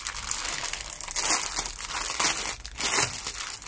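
Clear plastic bag crinkling and crackling irregularly as it is handled, with a few louder crackles.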